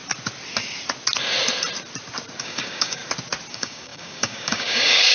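Computer keyboard being typed on, a scattered run of soft key clicks. Near the end comes a short, louder rush of noise.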